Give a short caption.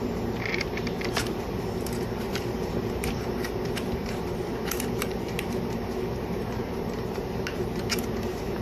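Small scattered clicks and taps of the polymer frame and metal parts of a field-stripped Glock 17 Gen 5 being worked by hand to free a tight locking block, over a steady low hum.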